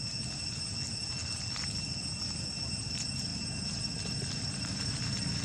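A steady, high-pitched insect drone holding two even tones, over a low rumble, with a few faint clicks.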